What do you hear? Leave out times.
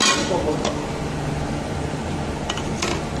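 Sharp metallic clinks and knocks as metal pieces are handled.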